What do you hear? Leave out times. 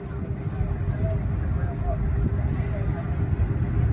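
Boat engine running with a steady drone and hum as a sightseeing boat moves off through the harbour. Wind buffets the microphone, and there are faint distant voices.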